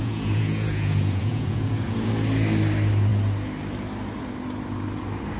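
Road traffic: a passing motor vehicle's engine hum and tyre noise swell for about three seconds, then settle back to a steady lower traffic noise.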